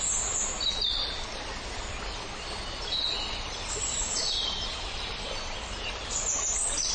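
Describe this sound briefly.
Forest ambience: several small birds chirping and calling in short, high phrases, scattered irregularly, over a steady background hiss.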